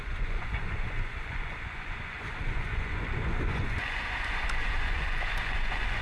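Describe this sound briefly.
Strong storm wind buffeting the microphone: a loud, uneven rumble that surges and eases.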